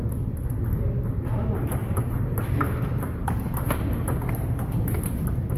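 Table tennis rally: a celluloid-type ball clicking sharply off paddles and the table, the hits coming irregularly about every half second to second, with clicks from other tables mixed in. A steady low hum sits underneath.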